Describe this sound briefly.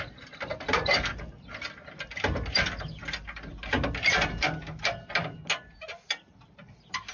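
Original 1960 Ford bumper jack being lowered by working its handle up and down.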